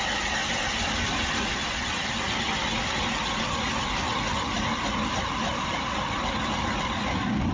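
Strikemaster 40-volt battery-powered 10-inch ice auger drilling a hole through lake ice, its motor running steadily as the bit cuts down through crusted snow and ice. The motor stops about seven and a half seconds in.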